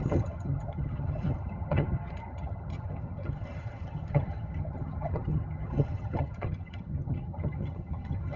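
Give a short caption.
Wind and water noise around a small boat drifting on open water, a steady low rumble.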